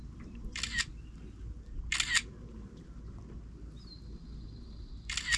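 Camera shutter sounds, four short clicks spread over a few seconds, the last two close together near the end, as the just-measured bass is photographed for the tournament.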